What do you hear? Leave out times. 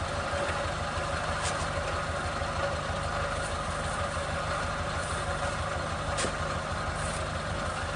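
An engine idling steadily with an even low throb.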